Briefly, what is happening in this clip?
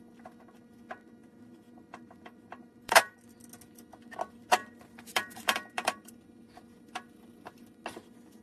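Metal clinks and knocks as the cast-iron quick-change gearbox of a Sheldon lathe is handled and fitted into place, some strikes ringing briefly.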